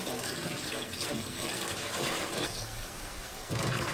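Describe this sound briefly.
Water pouring from a plastic jerry can into a steel basin.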